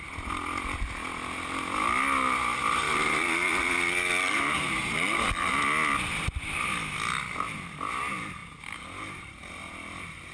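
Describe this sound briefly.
Dirt bike engine revving up and down through the gears while riding a motocross track, with steady wind rushing over the microphone. In the later part, a few sharp knocks as the bike hits bumps or lands.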